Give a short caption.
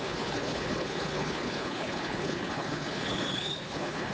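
Steady machine noise throughout.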